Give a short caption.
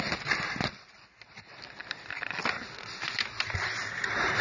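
A cardboard shipping box being opened by hand: cardboard flaps scraping and rustling in irregular bursts, with sharp snaps and crackles.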